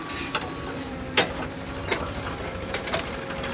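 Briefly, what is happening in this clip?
JCB 3DX backhoe loader's diesel engine and hydraulics running under load with a steady whine, while soil is loaded into a steel tractor trolley, with sharp knocks and clanks.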